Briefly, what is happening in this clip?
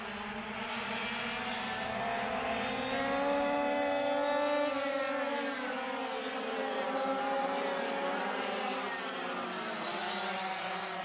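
Several pocket bikes racing, their small two-stroke engines whining at high revs, pitch rising and falling as riders throttle through the corners.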